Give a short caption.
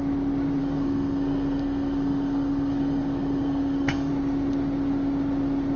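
Car idling while stopped at a red traffic light, heard from inside the cabin: a steady, unchanging hum over low road noise.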